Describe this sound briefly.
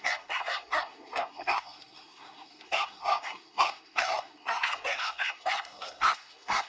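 Several dogs barking in rapid, overlapping bursts as they attack a king cobra.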